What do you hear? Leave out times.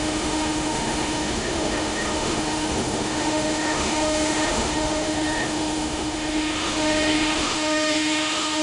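Home-built CNC router's spindle running steadily while a 2-flute 6 mm end mill cuts a deep slot in hardwood form ply, with the compressed-air blast hissing as it clears the chips.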